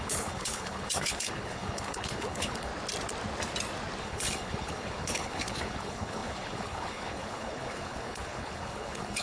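Small wood campfire crackling: irregular sharp pops and snaps over a steady hiss of burning wood, with a cluster of loud pops about a second in.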